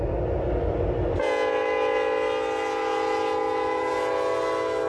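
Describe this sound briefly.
Union Pacific SD70ACe diesel locomotive approaching, its engine and wheel noise growing louder.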